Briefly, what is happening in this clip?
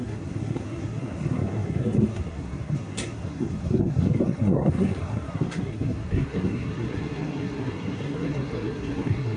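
Passenger train of the Kochuveli–Yesvantpur Garib Rath Express running on the rails.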